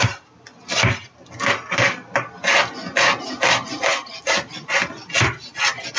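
Kitchen knife fine-dicing Roma tomatoes on a cutting board: a series of chopping strokes, each cut landing with a knock on the board. The strokes are spaced out at first, then come quicker, about three a second.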